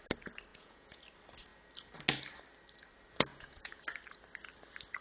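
Hard plastic toy animal figurines being handled and tapped: a scatter of light clicks with three louder knocks, about half a second, two and three seconds in.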